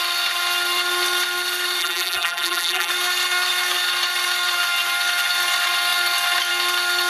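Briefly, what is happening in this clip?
Small pieces clicking and knocking as they are dropped into the steel bowl of an electric blade coffee grinder.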